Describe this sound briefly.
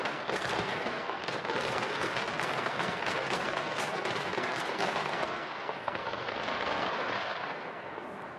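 Barrage of aerial fireworks shells bursting over the sea: dense, rapid, overlapping bursts and crackling.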